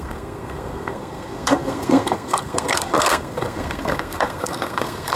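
Disposable aluminium foil pan crinkling and popping as a heavy ham is lowered into it and settled: a quick run of sharp crackles about one and a half seconds in, then a few more near the end.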